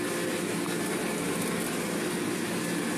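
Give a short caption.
Automatic car wash heard from inside the car: a steady machinery hum with water and foam spraying against the windshield. A few sharp ticks of spray hitting the glass come through.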